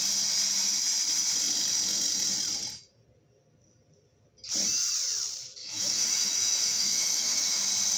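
Cordless drill running fast with a tungsten carbide burr cutting into a steel angle, a high-pitched grinding whir. It runs for about three seconds, stops, gives a short burst about halfway, then runs again for about three seconds and stops shortly before the end.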